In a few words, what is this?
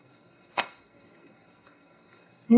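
scissors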